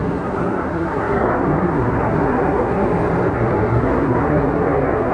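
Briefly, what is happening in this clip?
Jet noise from an Antonov An-158's two Progress D-436-148 turbofans as the airliner flies past in a banking turn.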